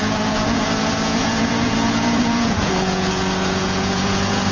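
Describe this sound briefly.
Alfa Romeo 1750 GTV's twin-cam four-cylinder engine heard from inside the cabin, running hard at high revs under racing load, with wind and road noise.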